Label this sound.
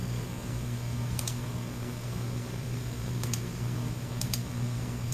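computer mouse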